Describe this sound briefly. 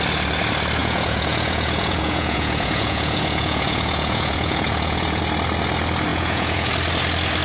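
A tractor's diesel engine running steadily under load, driving a wheat thresher through its PTO shaft, with the thresher's drum and fan whirring and rushing over the pulsing engine note.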